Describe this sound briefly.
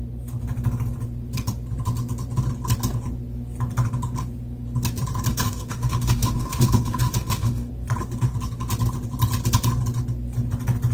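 Continuous fast typing on a computer keyboard, key clicks in quick runs broken by short pauses, over a steady low hum.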